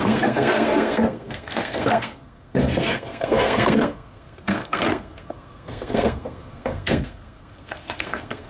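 Plastic-bagged sprues and instruction sheets of a plastic model kit being lifted out of the cardboard box and handled: irregular crinkling and rustling of plastic bags with a few sharp clicks.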